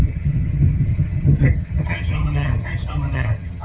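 Low rumble of wind buffeting the microphone, then a voice speaking from about two seconds in.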